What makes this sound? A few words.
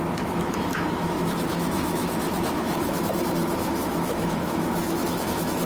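cloth rubbing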